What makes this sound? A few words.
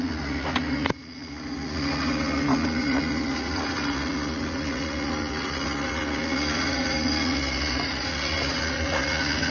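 tarp motor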